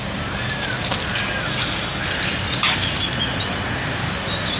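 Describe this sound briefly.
Small birds chirping and calling on and off over a steady low outdoor background rumble, with a few sharp clicks.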